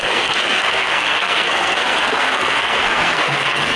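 A large audience applauding steadily.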